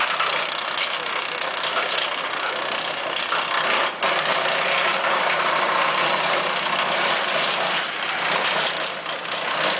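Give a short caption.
Tractor-PTO-driven wood chipper running: a loud, steady mechanical din with occasional sharp cracks.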